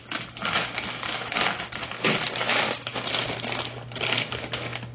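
Quick, irregular clicking and tapping of a Belgian Malinois's claws on a hard wooden floor as it hurries to its crate, mixed with footsteps, over a steady low hum.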